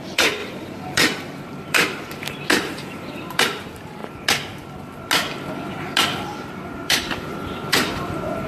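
Heavy tahra cleaver chopping through the neck bones of a butchered sheep or goat carcass: thirteen sharp, evenly paced blows, a little more than one a second.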